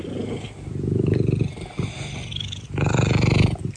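A domestic cat purring close up, the purr coming in swells with each breath, loudest about three seconds in.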